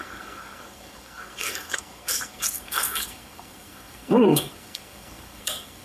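Close-up chewing of a sauce-dipped shrimp: a run of short crackly clicks from the mouth, a brief hummed 'mm' a little past four seconds in, then a single click near the end.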